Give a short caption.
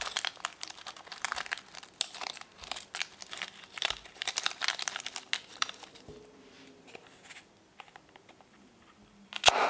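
Rubber balloons cut open with scissors and handled over a bowl of slime, close-miked.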